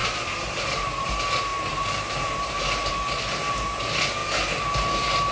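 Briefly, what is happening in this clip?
Electric hand mixer running steadily with a high whine.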